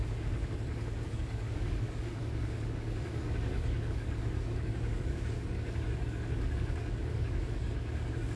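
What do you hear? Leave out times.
Truck engine running steadily with road noise, heard from inside the cab while driving at an even speed.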